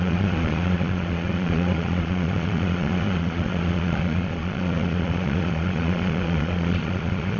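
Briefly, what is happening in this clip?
Jet airliner cabin noise during the climb after takeoff: a steady drone of engines and rushing air, with an even low hum under it.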